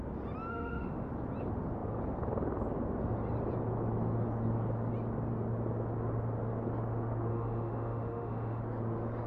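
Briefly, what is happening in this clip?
Air ambulance helicopter droning in the background over a wash of distant city noise.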